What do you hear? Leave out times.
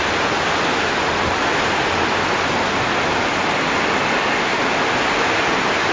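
Torrential typhoon rain pouring down.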